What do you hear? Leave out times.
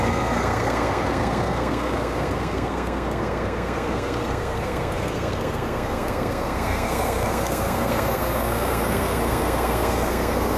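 MAN TGA 35.410 vacuum truck's diesel engine idling steadily.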